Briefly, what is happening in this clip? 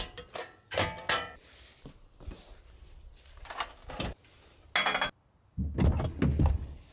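Handling of metal and plastic camp cooking gear: a series of clinks, clatters and knocks as a portable butane stove is set up and gear is moved on a truck tailgate.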